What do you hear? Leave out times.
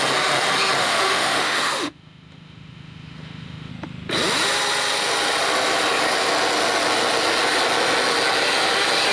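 Chainsaw at full throttle cutting a wooden fence post to a point.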